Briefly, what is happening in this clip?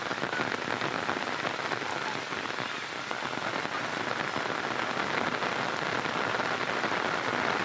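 Heavy rain falling on a flooded paved lane, a steady hiss of rain striking standing water.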